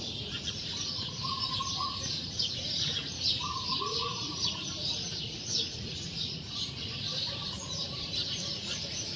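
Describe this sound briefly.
Birds chirping continuously in a dense, high twittering chorus.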